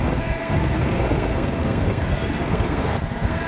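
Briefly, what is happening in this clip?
Band saw running and cutting thin wooden spoon blanks: a steady, loud machine noise with the blade's cut through the wood, dipping briefly a few times as one cut ends and the next begins.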